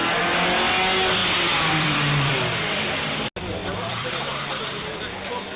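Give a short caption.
Classic Ford Escort engines revving hard as the cars drift through the corners, their pitch rising and falling.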